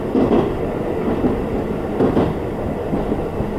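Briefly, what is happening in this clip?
Keikyu New 1000 series electric train heard from inside the car near the cab.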